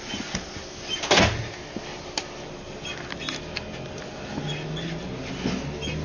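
Interior of a Class 455 electric multiple unit pulling out of a station, with rattles and clicks from the carriage and a short loud burst of noise about a second in. From the middle on, a low traction-motor hum comes in and steps up in pitch as the train gathers speed.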